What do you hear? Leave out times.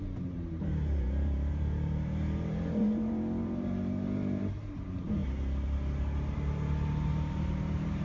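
Nissan Sentra SE-R Spec V's 2.5 L four-cylinder engine, fitted with an aftermarket intake, accelerating under load, heard from inside the cabin.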